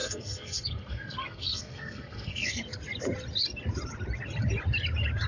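A flock of budgerigars chattering, with many short, quick chirps and warbles overlapping.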